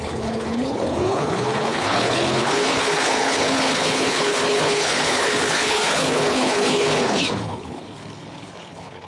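Small-tire drag car, a first-generation Chevrolet Camaro, doing a burnout. The engine revs up over about two seconds, holds at high revs with the rear tires spinning for about four seconds, then drops off sharply about seven and a half seconds in.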